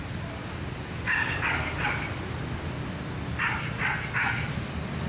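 A dog barking in three short bursts of two or three sharp barks each, a couple of seconds apart.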